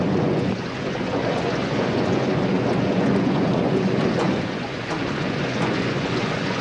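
Steady rushing of creek water flowing over rocks.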